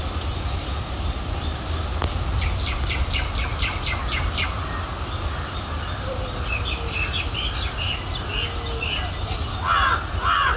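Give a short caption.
A crow cawing in three bouts of four or five calls each.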